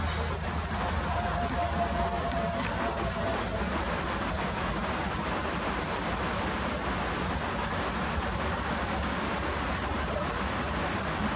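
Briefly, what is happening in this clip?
Common kingfisher calling.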